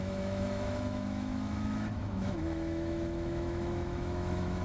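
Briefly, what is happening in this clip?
A Caterham Seven race car's engine heard from its open cockpit, pulling hard under acceleration with its pitch rising steadily.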